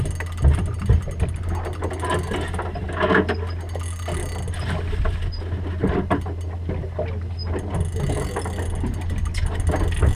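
Fishing reel being cranked and handling knocks on a small boat's deck, over a steady low rumble. The sharpest knocks come about half a second in.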